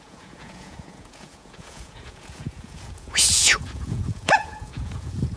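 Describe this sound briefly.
A small sheepdog barking as it drives sheep.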